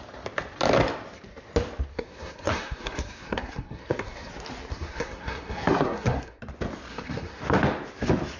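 Cardboard shipping box being torn open by hand: tape and flaps ripping, cardboard rustling, and irregular thunks as the box is handled on the table.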